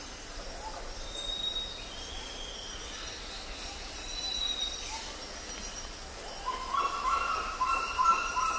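Outdoor evening ambience with birds calling: thin, high whistled calls come and go throughout, and from about seven seconds in a louder, lower call repeats in quick phrases.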